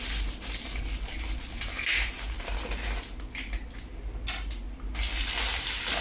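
Cellophane and tissue gift wrapping crinkling as fingers work at a small ribboned package to open it, with one sharp click about one and a half seconds in; the crinkling gets busier near the end.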